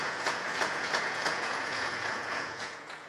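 Audience applauding: many people clapping together, dying away near the end.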